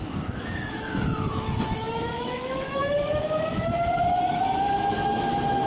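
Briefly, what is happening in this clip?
Hanshin electric commuter train pulling away along the platform.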